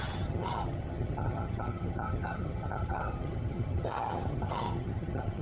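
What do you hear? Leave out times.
A weightlifter's sharp, forceful breaths under a heavy bench-press barbell.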